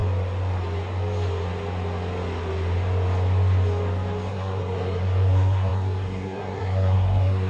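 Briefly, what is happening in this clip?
John Deere skid steer's engine running steadily as the machine spreads bedding.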